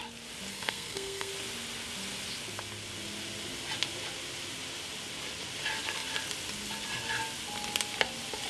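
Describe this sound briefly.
Chopped onions sizzling in melted butter in an enamelled pot while a wooden spatula stirs and scrapes them.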